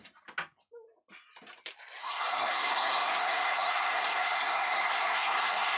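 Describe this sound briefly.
Craft heat gun drying wet paint on fabric.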